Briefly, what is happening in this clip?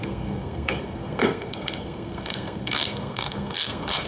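Small T20 Torx driver ratcheting as a screw is backed out of a handlebar switch housing: a few separate clicks.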